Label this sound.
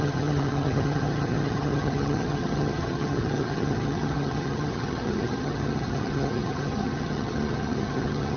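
bus engine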